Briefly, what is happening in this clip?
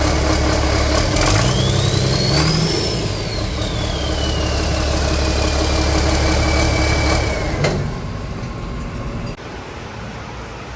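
2002 Cummins ISL inline-six diesel engine idling with a high turbocharger whine winding down.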